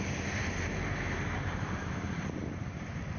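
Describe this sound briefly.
Steady wind rumble on the microphone over the noise of road traffic, recorded from a vehicle moving along a busy street.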